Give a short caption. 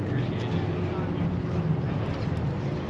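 An engine running steadily with a low, even hum, and voices of a crowd talking underneath.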